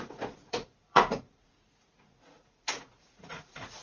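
A few sharp knocks and clatters of things being handled: the loudest about a second in, another just before three seconds in, with a quiet stretch between and light clicks and rustling around them.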